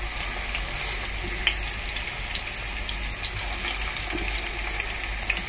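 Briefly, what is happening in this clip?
Tempeh slices frying in hot oil in a nonstick frying pan: a steady sizzle with many small crackles.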